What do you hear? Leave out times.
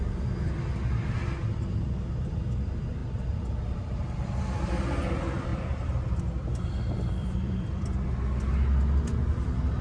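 Inside the cab of a 1979 Chevrolet C10 pickup under way: its original 250 cubic-inch inline-six engine running steadily, with road and tyre noise.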